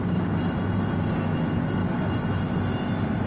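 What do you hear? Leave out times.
Steady low mechanical hum with a faint hiss: the room's background noise while nobody speaks.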